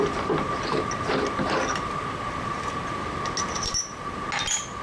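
Small steel tools and machine tooling clinking and rattling as they are handled and set down on metal, with a cluster of sharp, ringing metallic clinks near the end, over a steady high-pitched hum.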